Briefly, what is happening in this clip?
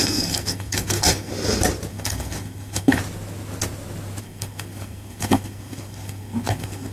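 Light metallic clicks and ticks, irregularly spaced, from a lock pick and tension wrench working the pins of a 7-pin ASSA lock.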